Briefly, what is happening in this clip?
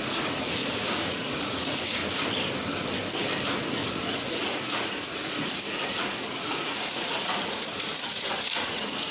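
Mini table-top flow wrap packing machine running, a continuous clatter of clicks with short high squeaks.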